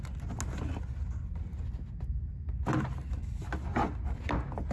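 Rubber air intake duct being twisted and worked off a throttle body by hand: rubbing and scattered short plastic knocks, the sharpest about four and a half seconds in.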